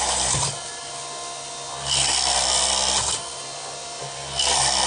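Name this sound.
drill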